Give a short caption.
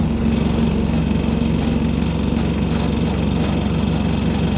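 Single-decker bus's diesel engine idling, heard from inside the bus, with a shaking, rattling vibration that the uploader puts down to parts shaking on the engine.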